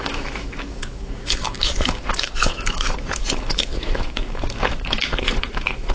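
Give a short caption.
Close-miked eating of sea snail meat: wet chewing and biting, with a dense patter of small mouth clicks and smacks.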